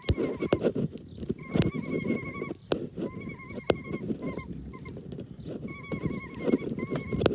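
A zoo ride-on train running along its track: a low rumble with sharp clicks and knocks from the wheels. A high, wavering squeal comes and goes every second or so.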